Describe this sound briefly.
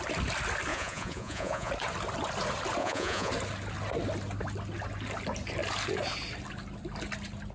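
A swarm of catfish thrashing at the water's surface in a feeding frenzy over food scraps.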